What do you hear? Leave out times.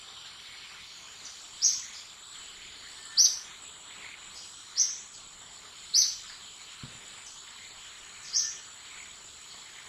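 Steady high-pitched insect drone.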